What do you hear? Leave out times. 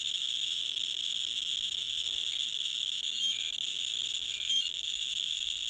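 Radiacode scintillation detectors' audio clickers ticking so fast in a radiation field that the clicks merge into a steady, high-pitched crackling buzz.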